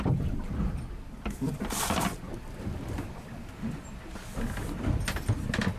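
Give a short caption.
Scattered knocks and rustles over a low rumble as someone moves through a sailboat's cabin with a handheld camera.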